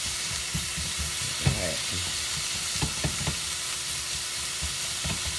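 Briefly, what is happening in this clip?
Ground pork sizzling in a nonstick skillet, stirred and broken up with a silicone spatula that knocks and scrapes against the pan now and then.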